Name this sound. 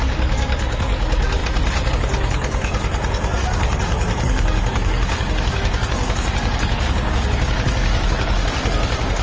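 toy motor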